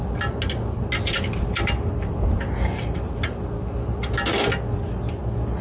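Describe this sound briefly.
Scattered light metallic clicks and clinks of a hand wrench working on engine-bay parts, over a steady low hum.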